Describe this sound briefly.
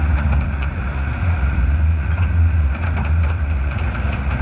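Racing vehicle running at speed, a steady deep rumble with wind buffeting the microphone.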